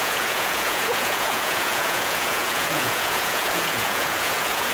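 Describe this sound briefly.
Small waterfall pouring into a rocky plunge pool: a steady rush of falling water.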